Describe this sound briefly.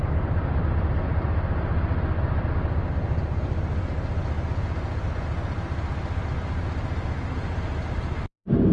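Loaded log truck driving, its diesel engine and road noise picked up by a camera mounted on the truck beside the logs.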